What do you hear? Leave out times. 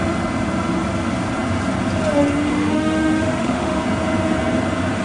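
Cat 309 mini excavator's diesel engine and hydraulics running steadily under working load while pulling stumps.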